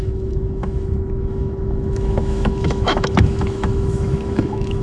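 Electric trolling motor on a bass boat whining at a steady pitch over a low rumble. From about two seconds in come scattered sharp clicks and a louder knock of handled gear.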